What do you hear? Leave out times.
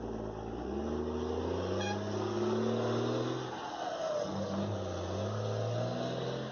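Diesel trucks and cars driving past on a highway.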